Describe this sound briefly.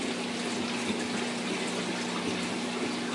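Reef aquarium's water circulation running: a steady rush of moving water over a low, even pump hum, with faint scattered ticks.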